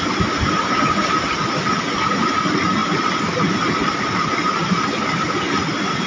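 Fast-flowing river water running around rocks: a steady, even rushing noise.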